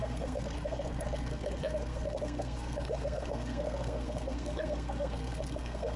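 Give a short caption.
Fish tank water bubbling and trickling without a break, over a steady low hum.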